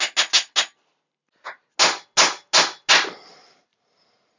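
3D-printed plastic ball peen hammer striking a nail into a pine board. A quick run of about six light taps in the first second, then after a pause four louder blows about a third of a second apart.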